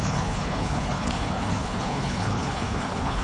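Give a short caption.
Steady low rumble of city traffic noise, with a couple of faint clicks and high tones.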